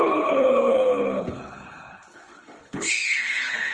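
A man's loud, drawn-out yell that falls steadily in pitch over about a second and a half, then a shorter, higher-pitched cry about three seconds in.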